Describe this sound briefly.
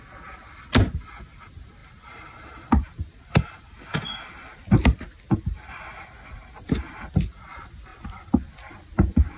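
Scattered taps, clicks and light scraping as a hot soldering iron tip is worked along the seam of a PLA 3D-printed helmet, melting the plastic edges together.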